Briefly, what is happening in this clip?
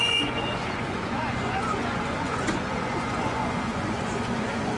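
Street ambience of a crowd of onlookers chatting as vintage trolleybuses roll slowly past.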